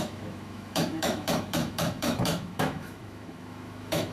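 Hammer blows on a wooden plank wall: a single blow, then a quick run of about eight strikes at roughly four a second, a pause, and two more blows near the end.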